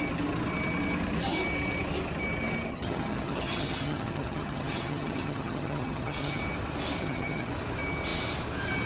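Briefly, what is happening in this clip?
BharatBenz tanker truck's diesel engine running as it reverses.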